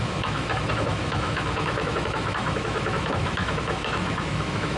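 Short ticking scrapes of a small hand tool working a tiny ivory carving, uneven, about three or four strokes a second.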